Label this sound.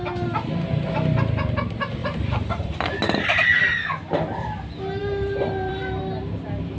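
ratchet wrench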